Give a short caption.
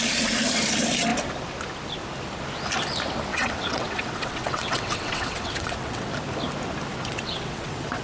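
Garden hose spraying into a bucket of red-clay gravel to wash the mud out of it.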